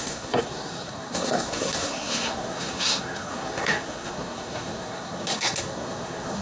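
Light clicks and taps of plastic kitchen containers being handled: a yogurt tub's lid closed and a plastic squeeze bottle of mayonnaise opened and squeezed into a bowl. The clicks are scattered and come about a second apart, with a close pair near the end.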